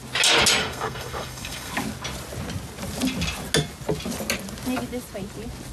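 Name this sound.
dog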